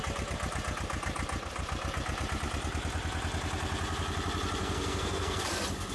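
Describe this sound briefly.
Vintage tractor's diesel engine working hard under load as the tractor churns through deep mud, with a fast, even firing beat.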